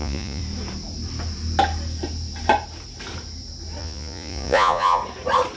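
A dog barks a few times, short and sharp, with a cluster of barks near the end, over the steady high chirring of night insects such as crickets.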